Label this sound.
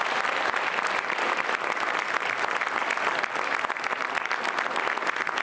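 audience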